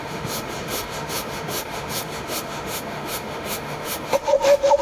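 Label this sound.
hand saw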